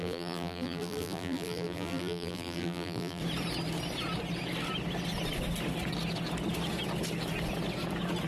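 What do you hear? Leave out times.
A crowded flock of month-old quail chicks chirping and calling continuously, with a steady low hum underneath and a few sharp taps.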